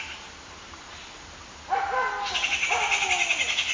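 Animal calls: a drawn-out call sliding slightly down in pitch starts suddenly about two seconds in, followed by a second, longer one, over a fast pulsing high-pitched buzz that comes back with them.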